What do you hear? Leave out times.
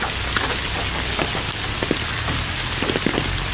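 Steady rain falling on a hard surface: a constant hiss with many separate drops ticking sharply at irregular moments.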